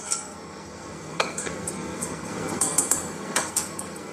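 Metal spoon scraping and clinking against a pressure cooker and a steel bowl as curry is scraped out, with a few sharp clinks about one and a half seconds in and a cluster near the end.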